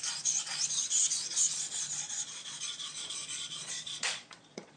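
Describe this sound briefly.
A Case XX boning knife blade being stroked rapidly back and forth across a wet whetstone, a steady scraping hiss that stops briefly a few times between runs of strokes.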